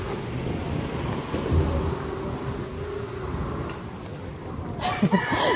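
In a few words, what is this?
rooster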